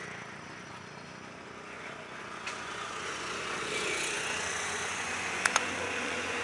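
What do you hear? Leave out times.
Road traffic.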